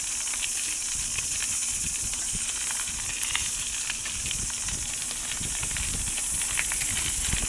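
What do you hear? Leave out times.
Bicycle riding on a gravel trail.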